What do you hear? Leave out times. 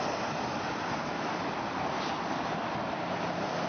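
Steady heavy expressway traffic: trucks and cars passing with continuous tyre and engine noise.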